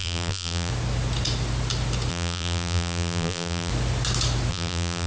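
A few light, scattered clicks and taps of a small metal buckle and its screw being handled against an aluminium slingshot fork while a flat rubber band is threaded through, the sharpest about half a second in, over a faint steady low hum.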